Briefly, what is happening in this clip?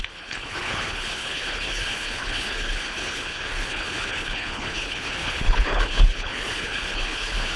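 Steady rush of water from a FlowRider sheet-wave machine pouring over the ride surface, heard up close, with louder surges of spray several times.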